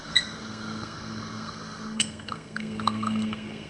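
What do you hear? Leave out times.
Scattered light clicks and clinks of small porcelain tea ware being handled and set down on a wooden tea tray, with two long, soft sniffs as the warmed tea leaves are smelled.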